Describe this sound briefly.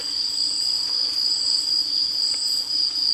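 Steady chorus of night insects such as crickets.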